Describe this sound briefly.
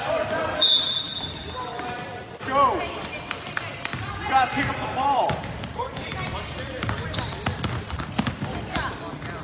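A basketball dribbling on a hardwood gym floor, with players' and spectators' voices echoing around the hall.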